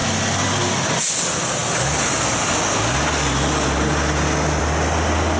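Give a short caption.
Loaded logging trucks with trailers passing one after another, their diesel engines pulling hard and stepping up through the gears.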